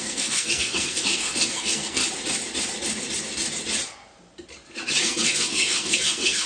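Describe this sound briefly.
A large steak knife's blade rubbed flat on a bench stone in fast back-and-forth rasping strokes, thinning the blade behind the edge.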